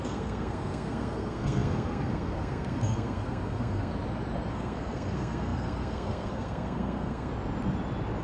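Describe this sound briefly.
Steady rumble of passenger trains running on the rails, with a faint high whine that wavers in pitch.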